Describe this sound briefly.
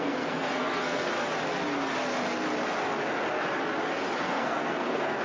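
A pack of winged sprint cars racing on a dirt oval, their V8 engines running hard without a break, the pitch rising and falling as the cars go through the turns.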